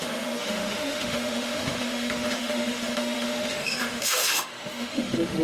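Snap button press machine's motor running with a steady hum and light ticks. About four seconds in there is a short, loud burst of noise, and the hum drops out for a moment after it.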